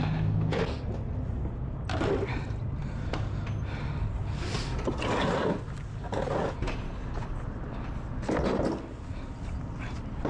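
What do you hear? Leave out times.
Wheels of a loaded delivery cart rolling and rattling over a floor, with irregular knocks and clatters of product cases being handled.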